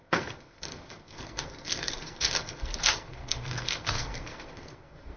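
Trading-card pack wrapper crinkling as the pack is opened and the cards are pulled out and handled: a run of short, irregular crackles and rustles.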